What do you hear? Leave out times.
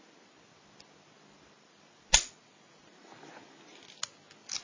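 Sharp clicks and small rattles of a lock and lockpicking tools being handled: a single click.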